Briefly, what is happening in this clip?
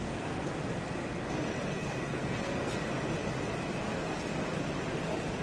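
Steady exhibition-hall background noise, with an N gauge model diesel locomotive and its coaches running along the track.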